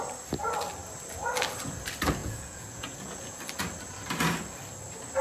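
A makeshift wooden plank door being eased open, with a few light knocks and creaks, under faint murmured voices.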